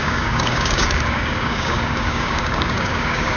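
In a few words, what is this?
fish unhooking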